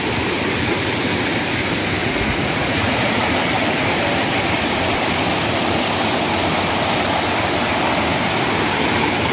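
Water from a forest waterfall rushing and cascading over boulders in a rocky stream: a steady, even rush.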